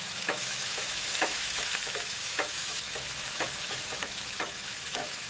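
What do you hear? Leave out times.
Dried prawns, chopped onion and green chillies frying in hot oil in a nonstick frying pan: a steady sizzle.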